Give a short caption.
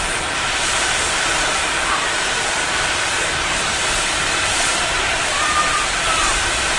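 Steam locomotive blowing off steam.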